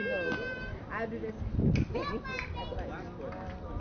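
Several people's voices calling out and chattering at the ballfield, opening with a long high-pitched yell, too jumbled to make out words.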